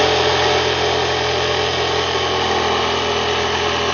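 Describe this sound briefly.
A DeWalt corded jigsaw and an electric drill working plywood in several short bursts: motors spinning up, running steadily under load while sawing and boring through the board, and winding down.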